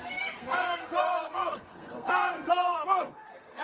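A crowd of women fans chanting a singer's name in unison, a short shouted chant repeated about every second and a half.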